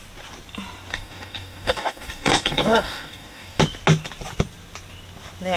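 Plastic snap-on toilet seat being pressed onto the rim of a five-gallon bucket: a loud, sharp snap a little before halfway, then three smaller clicks over the next couple of seconds as it clips into place.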